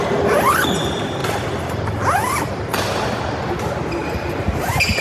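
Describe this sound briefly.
Badminton doubles rally: sharp, irregular racket-on-shuttlecock hits and short squeaks of court shoes on the court mat, echoing in a large hall, over a background of voices.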